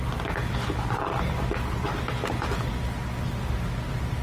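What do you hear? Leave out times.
A smartphone being handled and pried out of its box's packaging tray.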